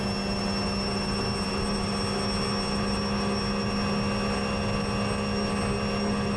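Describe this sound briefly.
Porsche 911 GT3 R's 4.0-litre flat-six racing engine heard from inside the cockpit at high speed.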